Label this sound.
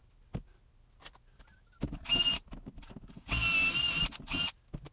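drill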